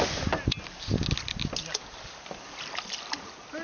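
A few sharp clicks and light knocks from a plastic kayak being handled at the water's edge, with a voice briefly near the end.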